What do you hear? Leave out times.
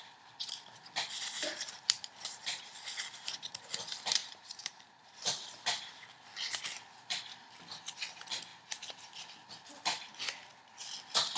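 A sheet of paper being folded by hand into an origami star: an uneven stream of rustling, sliding and crisp crackles as creases are pressed and flaps tucked in.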